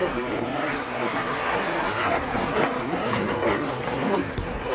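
Jet noise from F/A-18 Hornets flying over in the dark: a loud, steady rushing roar, with a few sharp crackles in the second half and a low thump near the end.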